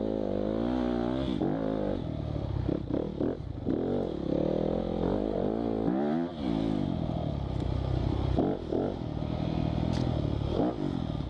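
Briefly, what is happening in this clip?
Yamaha YZ250FX's 250 cc four-stroke single-cylinder engine revving up and down over and over under hard riding, with scattered knocks and clatter from the bike over rough ground.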